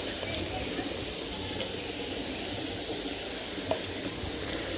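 A steady, high-pitched insect chorus, an even continuous buzz, with a single sharp click just before the end.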